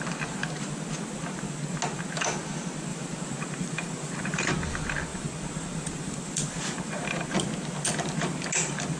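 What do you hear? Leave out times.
Scattered light metallic clicks and taps of hand tools and foot-peg hardware being handled.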